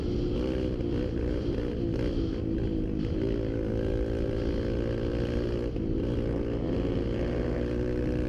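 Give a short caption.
Small off-road vehicle engine running while riding, its pitch stepping up and down with the throttle.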